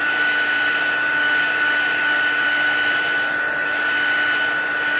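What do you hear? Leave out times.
Handheld craft heat tool (embossing heat gun) blowing steadily with a high whine, drying wet watercolour paint on paper.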